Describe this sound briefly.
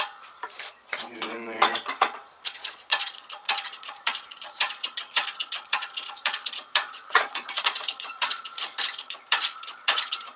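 Metal insert being pressed into a VW MK4 control-arm bushing on a 20-ton hydraulic shop press: a rapid, irregular run of clicks and ticks of metal parts working.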